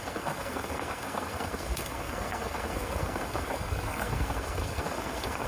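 Wood fire crackling and hissing under a pot of simmering water, with a few sharp pops, the loudest about one and a half seconds in.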